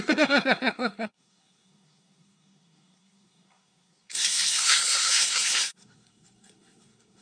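A rapid run of about ten short pitched vocal sounds, then a garden hose nozzle spraying water in a loud hiss for about a second and a half, starting near the middle and cutting off sharply.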